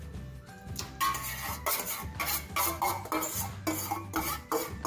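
Metal spoon scraping and clinking against the inside of a small stainless-steel bowl, scraping out the leftover milk and yogurt mix. It is a quick run of sharp scrapes and clinks, about three a second, starting about a second in.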